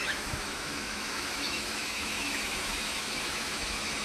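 A steady, even hiss of background noise with no clear engine note or distinct events.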